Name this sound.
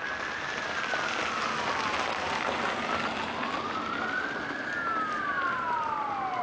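siren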